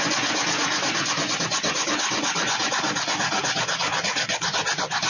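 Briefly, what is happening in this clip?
A 3D-printed plastic model part rubbed back and forth on a sheet of sandpaper.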